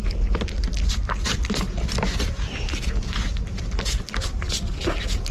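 Cat eating from an opened food pouch close to the microphone: a quick, irregular run of wet chewing and licking clicks, over a low steady rumble.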